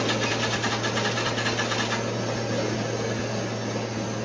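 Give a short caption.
ATM cash machine mechanism running over a steady hum: a sharp click.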